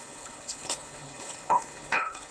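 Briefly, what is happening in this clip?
Tableware clinking during a meal.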